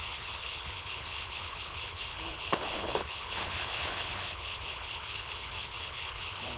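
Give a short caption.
Field insects chirping steadily in a fast, even pulsing rhythm, with a few faint knocks and taps.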